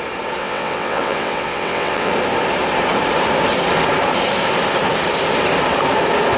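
Class 66 diesel freight locomotive with its EMD two-stroke V12 approaching with a train of wagons, its engine and wheel noise growing steadily louder as it nears. A high squeal from the wheels on the rails comes in for a couple of seconds about three and a half seconds in.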